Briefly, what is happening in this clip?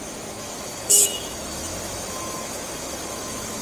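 Heavy truck diesel engines running at low speed as a truck creeps forward.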